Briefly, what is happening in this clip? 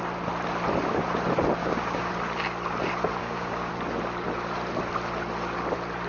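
Tour boat's motor running steadily under way, with water and wind rushing past.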